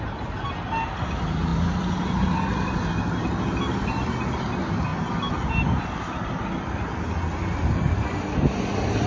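City street traffic: motor vehicles running and passing with a steady low rumble that swells louder near the end.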